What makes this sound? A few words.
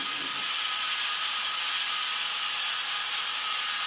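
electric motor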